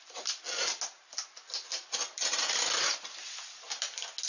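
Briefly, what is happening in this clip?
Utility knife cutting through the packing tape on a cardboard box, with cardboard flaps scraping and rustling as they are opened; irregular scratchy strokes and small clicks, with short pauses.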